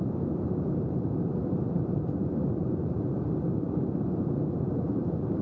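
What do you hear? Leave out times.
Steady cabin noise inside an Airbus A321-211 in flight: its CFM56 engines and rushing air make an even, loud roar weighted to the low and middle range, unchanging throughout.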